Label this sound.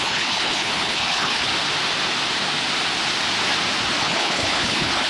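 ocean surf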